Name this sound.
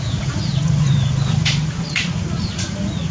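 bird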